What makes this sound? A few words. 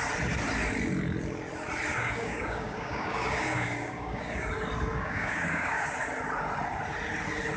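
vehicle interior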